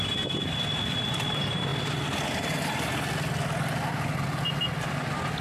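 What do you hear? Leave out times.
Street traffic: a steady mix of engine hum and road noise from passing scooters and light vehicles.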